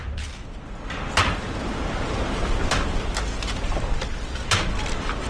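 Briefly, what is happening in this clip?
A hatchet chopping thin wooden slats into kindling.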